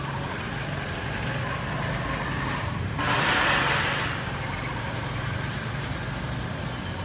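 Steady low engine hum, with a rush of noise that swells and fades about halfway through.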